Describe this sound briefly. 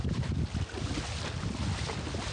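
Wind buffeting the phone's microphone in gusts, over the hiss of shallow sea water washing around.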